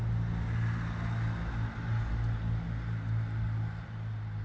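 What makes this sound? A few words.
vehicle engine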